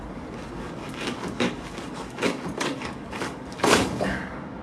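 Plastic wrapping being cut with a blade and a woven plastic sack pulled open: a run of short crinkling, crackling scrapes, the loudest about four seconds in.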